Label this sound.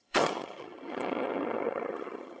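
rifle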